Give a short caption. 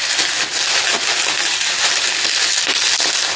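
Plastic packaging, bubble wrap and a clear plastic bag, crinkling and rustling in the hands as a small plastic model horse is unwrapped, with sharp crackles throughout.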